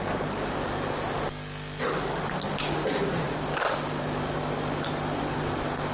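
Steady electrical hum under room noise, broken by a handful of short clicks and taps, the loudest about three and a half seconds in.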